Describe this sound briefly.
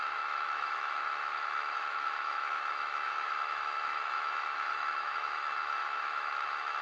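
Steady high-pitched motor-and-propeller drone heard from an aircraft in flight, one unchanging tone over a rushing noise.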